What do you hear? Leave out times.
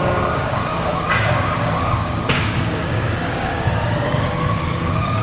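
Ice hockey rink during play: a steady low hum.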